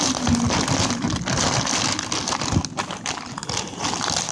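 Plastic courier bag crinkling and rustling as it is handled and pulled open, a steady run of irregular crackles.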